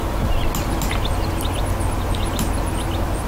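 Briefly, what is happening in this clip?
A few faint, sharp clicks of a computer mouse over a steady low hum of room tone.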